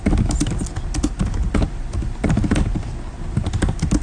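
Typing on a computer keyboard: quick, irregular keystrokes while code is entered in a text editor.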